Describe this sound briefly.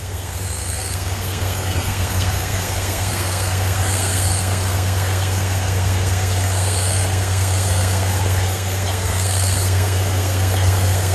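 Distant diesel railcar approaching slowly: a steady low engine drone that grows gradually louder.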